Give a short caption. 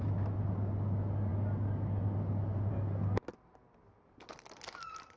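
Steady drone of a car's engine and road noise heard inside the cabin.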